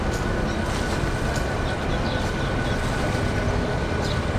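Jet engines of a wide-body twin-jet airliner running at low power as it taxis on the runway: a steady rumble with a thin, steady whine over it.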